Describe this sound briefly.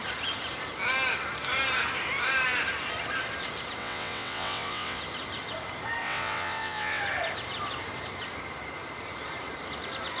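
Small birds calling faintly.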